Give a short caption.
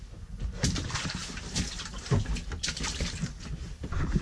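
Shoes stepping and shuffling in shallow standing water on the fibreglass floor of a small boat compartment, in several splashy bursts with rubbing and bumping. The water has leaked into the hull.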